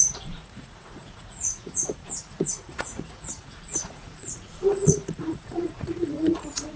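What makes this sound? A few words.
bird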